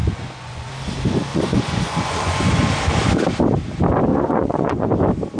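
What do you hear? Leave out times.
2003 Ford Escape's V6 engine working as the SUV climbs a snowy hill in four-wheel drive, with tyres churning through the snow.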